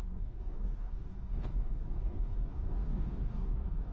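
Steady low rumble of road and tyre noise inside the cabin of a moving 2024 Lucid Air Touring electric car, with one short click about one and a half seconds in.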